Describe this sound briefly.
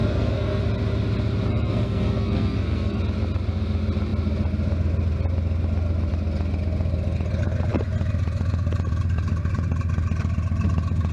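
1970 Chevrolet C10's 454 big-block V8 idling steadily.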